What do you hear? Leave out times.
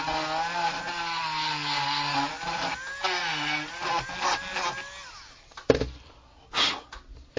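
Dremel rotary tool running at a steady high whine, cleaning up a tarnished wire connection.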